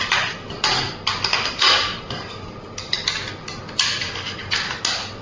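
A series of irregular sharp clicks and taps in small clusters, the loudest about one and a half seconds in.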